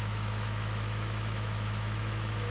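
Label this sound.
diesel engine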